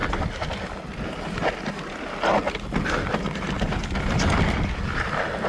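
Wind buffeting the microphone, a steady rumbling noise, with many irregular clicks and knocks through it.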